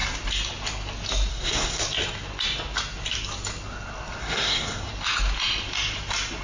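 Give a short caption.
Close-up eating sounds of a person chewing roast chicken, with many short wet clicks and crackles from chewing and lip-smacking, and skin and meat being torn off the leg by hand.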